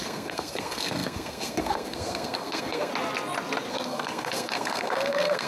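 Live sound of police officers storming a stopped car: many sharp clicks and knocks, with short distant shouted calls, one clearer shout near the end.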